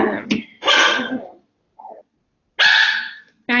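Pet dog barking, a few short loud barks.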